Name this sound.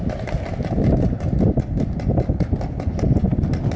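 paintball marker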